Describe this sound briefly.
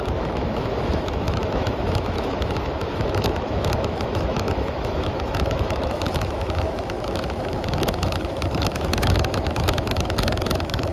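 Steady rush of wind and road noise from a moving bicycle, heard loud and close on the rider's camera, with frequent small rattles and clicks.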